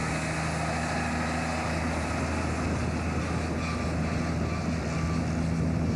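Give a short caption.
Diesel engine of a loaded log truck running steadily as the truck drives past, a deep engine note over road and tyre noise.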